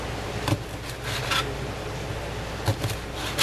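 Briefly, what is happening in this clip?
Meat cleaver chopping through partly frozen smoked sausage into a cutting board: several short knocks at irregular intervals, over a steady low hum.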